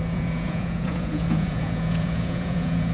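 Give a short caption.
Sumitomo hydraulic excavator's diesel engine running steadily with an even hum while its raised boom and bucket push against the top of an oil palm trunk.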